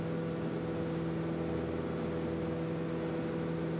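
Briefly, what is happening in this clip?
Light propeller airplane's piston engine and propeller droning steadily in cruise-climb, heard inside the cabin as an even hum with a few fixed tones over a rushing noise.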